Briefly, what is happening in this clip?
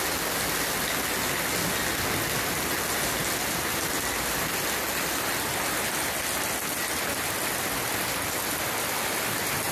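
Heavy rain falling onto standing floodwater, a steady hiss.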